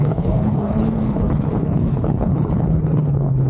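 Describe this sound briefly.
Yamaha FJ sidecar's inline-four engine under way at speed, with heavy wind rush on the onboard microphone.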